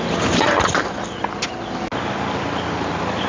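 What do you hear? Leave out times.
Tennis serves.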